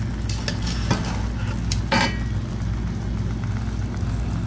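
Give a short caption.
Chicken fat mushrooms frying in a stainless steel skillet with a soft sizzle.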